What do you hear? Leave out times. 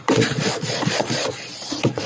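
Long thin wooden rolling pin rolling and rubbing over a floured wooden board as dough is rolled out thin, with repeated swishes and light knocks of wood on wood.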